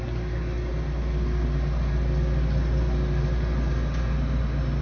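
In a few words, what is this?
machinery hum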